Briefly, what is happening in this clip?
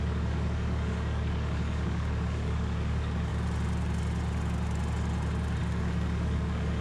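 Massey Ferguson 245 tractor engine running steadily under load while mowing with a tractor-driven rotary cutter (bush hog) through grass.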